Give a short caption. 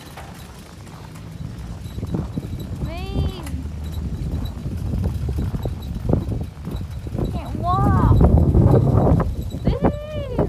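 Loaded metal shopping cart pushed over snow-packed pavement.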